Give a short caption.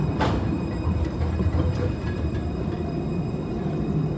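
Montpellier line 1 Alstom Citadis tram rolling slowly past, with a steady low rumble of wheels on rail and thin high squeal tones from the wheels.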